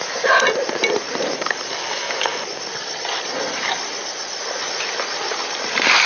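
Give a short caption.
Insects trilling steadily in the background, with a few soft clicks and rustles.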